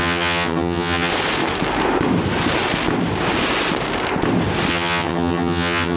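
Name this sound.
firework cake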